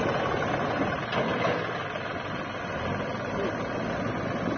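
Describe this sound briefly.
Diesel engines of a JCB backhoe loader and a tractor running steadily while the backhoe digs soil.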